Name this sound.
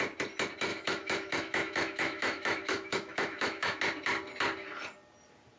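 slide hammer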